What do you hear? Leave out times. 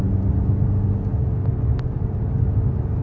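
Car engine droning steadily at highway speed with tyre and road noise, heard from inside the cabin.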